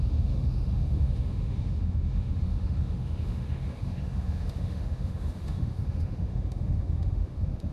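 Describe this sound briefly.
Car running along the road, heard from inside the cabin.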